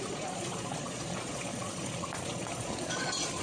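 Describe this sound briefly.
Metal kitchen utensils clinking against dishes.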